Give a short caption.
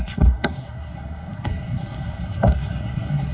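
Knife cutting raw beef on a thick wooden log chopping board: a handful of sharp knocks and dull thuds as the blade and meat hit the wood.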